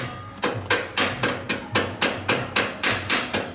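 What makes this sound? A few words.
paint scraper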